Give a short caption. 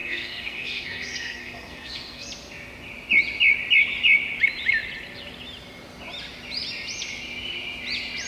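Birds chirping in repeated bursts of quick high notes, over a faint steady low hum.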